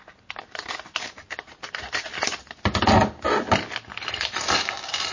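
Scissors snipping into a Lego minifigure blind bag, with the thin plastic foil packet crinkling and crackling as it is handled and pulled open. The crinkling grows louder and denser about two and a half seconds in.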